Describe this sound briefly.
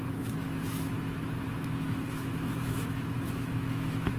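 Steady low hum made of several steady low tones, with faint brief rustles a few times as cotton yarn is drawn through the crocheted cloth with a darning needle.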